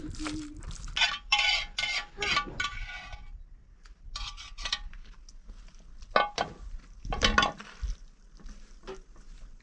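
Metal cookware and utensils clinking and scraping: a quick run of ringing clinks lasting about two seconds, then a few separate clinks with quieter gaps between.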